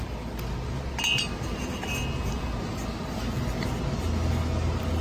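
A light metallic clink with a brief ring about a second in, then a fainter tick, from metal engine parts being handled on a workbench. A low steady hum sits underneath.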